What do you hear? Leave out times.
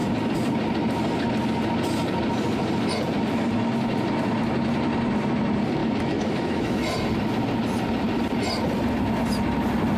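Mercedes-Benz Unimog 1300 L's diesel engine running steadily, with a few light clicks over the drone.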